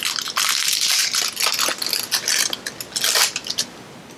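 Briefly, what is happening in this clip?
Small clear plastic bag crinkling and rustling in the fingers as it is opened and a pair of earrings taken out.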